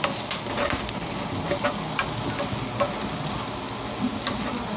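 Diced onions sizzling in hot oil in a skillet as a spatula stirs them around the pan. Scattered sharp clicks sound over the steady sizzle.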